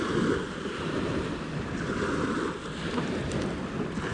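Steady wind noise on the microphone mixed with waves washing on the shore, with a few faint clicks about three and a half seconds in.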